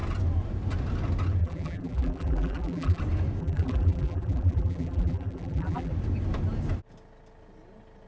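A small bus driving on a gravel road, heard from inside the cabin: a loud steady low drone of engine and tyres with rattling and crunching from the gravel. It cuts off abruptly near the end, leaving a much quieter steady hum.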